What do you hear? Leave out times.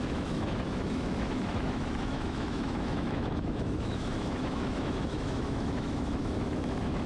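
Racing go-kart engine running hard at speed, heard onboard, with heavy wind noise on the microphone.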